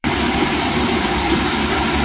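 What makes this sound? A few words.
blender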